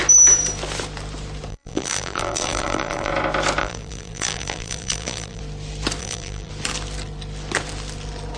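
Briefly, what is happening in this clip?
Irregular knocks and clicks, a few of them sharp.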